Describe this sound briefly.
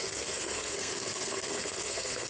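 Tuna and baby jackfruit roll deep-frying in hot oil in a metal wok: a steady sizzle.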